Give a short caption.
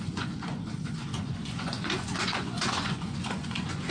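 Irregular crinkles and clicks of plastic bags and cardboard egg trays being handled while relief packs are put together.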